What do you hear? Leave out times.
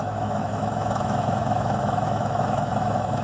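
Caterpillar D7E crawler dozer's diesel engine running steadily under load as it pulls a cable to roll a tipped-over D7G dozer back upright.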